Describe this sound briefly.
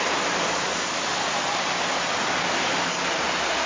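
Heavy diesel trucks passing on a rain-wet road.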